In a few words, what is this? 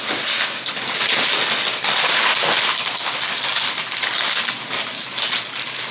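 paper rustling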